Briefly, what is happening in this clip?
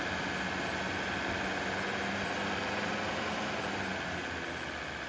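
Mercedes OM617 five-cylinder diesel engine held above idle on the throttle, running smooth with little injector nailing on straight vegetable oil fuel.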